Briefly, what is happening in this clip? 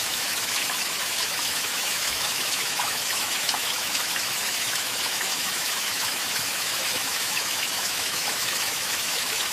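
Wood cooking fire burning with a steady hiss and faint scattered crackles.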